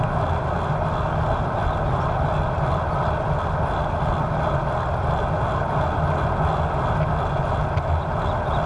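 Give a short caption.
Steady wind noise buffeting a bike-mounted action camera's microphone, with tyre and road rumble from a road bike being ridden.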